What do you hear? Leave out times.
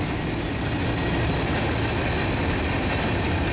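Freight cars of a mixed freight train rolling past, a steady rumble of steel wheels on rail with faint high-pitched wheel squeal over it.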